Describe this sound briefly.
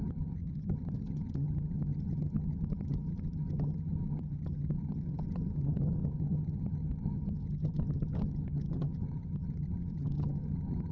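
Steady low rumble and rattle of a mountain bike rolling down a dirt singletrack, picked up through a camera mounted on the bike, with occasional sharp knocks as the wheel goes over bumps.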